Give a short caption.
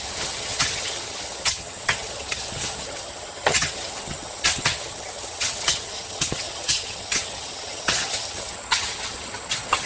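Dry bamboo leaves and dead brush crackling and rustling in many irregular crunches as people push and step through the undergrowth. A steady high insect drone runs underneath.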